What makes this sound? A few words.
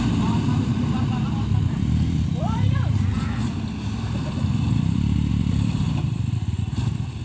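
shouting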